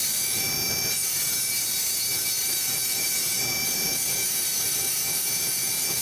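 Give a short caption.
Small high-speed rotary grinder (Dremel) with a burr grinding Inconel 738 turbine vane metal, a steady high whine over a grinding hiss, its pitch shifting slightly a couple of times. This is the prep grinding that clears the damaged area of impurities before it is laser welded.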